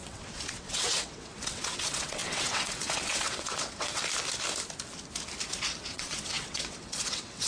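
A paper envelope being torn open and the sheet inside pulled out and unfolded, in a run of short paper crackles and rustles.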